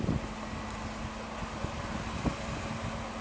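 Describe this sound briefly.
Jeep Wrangler Rubicon crawling slowly over rock: the engine runs steadily at low revs while the tyres knock and crunch over rock and loose stones.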